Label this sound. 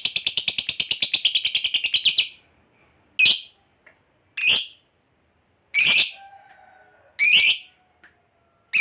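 lovebird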